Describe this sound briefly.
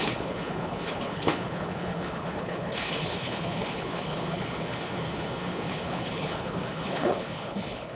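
A 2011 Verde Radia flatland BMX bike clattering on the floor during trick practice.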